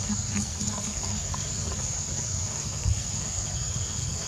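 Outdoor ambience: a steady high-pitched insect drone over a continuous low rumble, with a few faint ticks and a soft thump about three seconds in.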